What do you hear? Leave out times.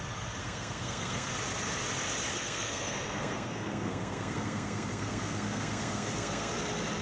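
Heavy diesel trucks in a convoy driving past on a road, with engines running and tyre noise.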